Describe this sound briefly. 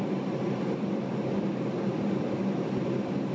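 C-130 Hercules turboprop engines running on the ground, heard from inside the cabin: a loud, steady drone with a constant low hum and propeller buzz.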